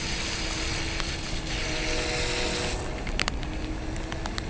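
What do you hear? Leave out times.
Electric unicycle tyre hissing over wet pavement and through water in stretches that come and go, over a steady low rumble.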